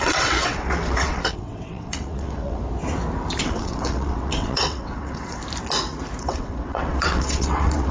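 Metal spoon clinking and scraping against a ceramic plate while scooping rice, with scattered sharp clinks, one of the loudest about half a second in.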